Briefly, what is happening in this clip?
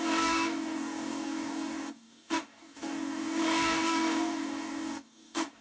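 Two J1 Potomac three-chime steam whistles blowing on a steam manifold: a loud, steady chord of several notes over a hiss of steam. They sound in long blasts broken by brief cut-offs.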